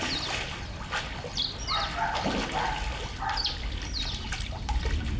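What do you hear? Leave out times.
Swimming-pool water lapping and trickling against the tiled edge, stirred up by a swimmer crossing the pool. Birds chirp repeatedly in short, high calls throughout.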